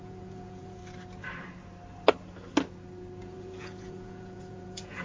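Trading cards and pack wrappers being handled: soft rustles and two sharp clicks about half a second apart, over a steady low hum.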